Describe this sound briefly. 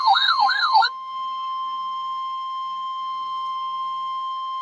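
Weather alert radio sounding a flash flood warning.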